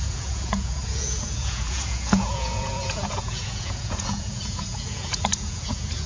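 One short animal call held at a level pitch for under a second near the middle, among scattered light clicks and rustles over a steady low rumble.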